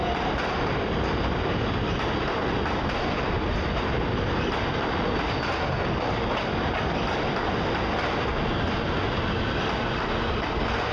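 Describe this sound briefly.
New York City Subway train coming in through the tunnel and running into the station alongside the platform.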